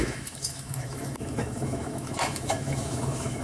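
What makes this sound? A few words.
spoon and bowl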